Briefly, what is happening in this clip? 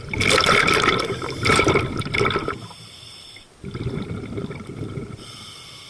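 Scuba diver breathing through a regulator underwater.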